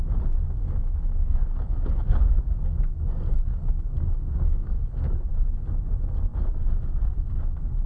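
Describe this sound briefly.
A car rolling down a gravel road, heard inside the cabin: a steady low rumble of tyres and body, with frequent small knocks and crackles from the gravel.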